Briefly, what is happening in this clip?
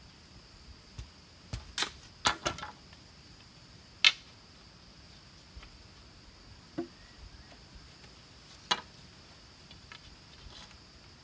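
A machete knocking, chopping and splitting bamboo: scattered sharp cracks and taps at an uneven pace.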